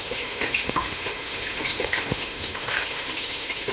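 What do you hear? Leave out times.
Hot oil sizzling in a frying pan as fish fries: a steady hiss broken by irregular crackles and pops.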